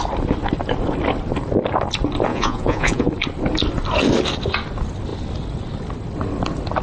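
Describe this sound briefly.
Mouth sounds of eating a blood sausage in spicy sauce: biting, chewing and wet smacking and squelching of the casing and sauce, a dense run of short smacks.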